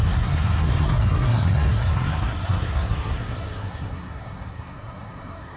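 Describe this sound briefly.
Jet airliner passing close by.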